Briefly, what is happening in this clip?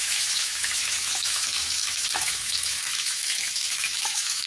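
Pork pieces sizzling in oil in a frying pan, with a spatula stirring and clicking against the pan now and then.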